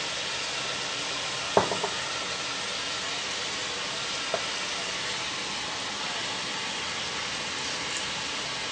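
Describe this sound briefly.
Chicken pieces frying in oil in a wok, a steady sizzle.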